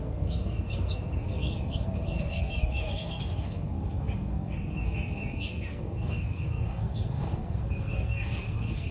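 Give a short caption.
Several small songbirds chirping and singing.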